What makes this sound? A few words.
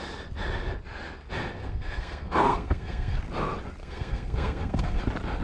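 breathing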